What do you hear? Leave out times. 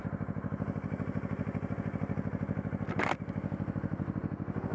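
Sport motorcycle engine idling steadily at a standstill.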